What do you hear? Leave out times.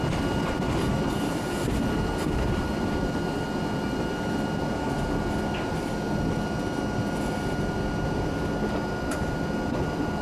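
Passenger express coach rolling slowly into a station: a steady rumble with a few sharp knocks and clanks.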